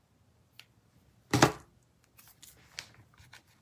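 Small hand snips cutting cooled hot-glue overflow off a glue piece: a faint click, then one sharp snap about one and a half seconds in, followed by a few small clicks.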